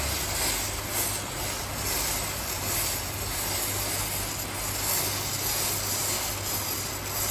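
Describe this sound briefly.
Rows of wooden matchsticks burning: a steady noisy hiss of flames over a constant low rumble.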